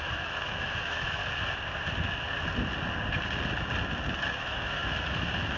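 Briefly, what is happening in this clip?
Valtra N111 tractor running steadily, driving a Spearhead reach-arm flail hedge cutter as it trims a hedge, with a constant whine from the spinning cutter. Wind buffets the microphone in uneven low gusts.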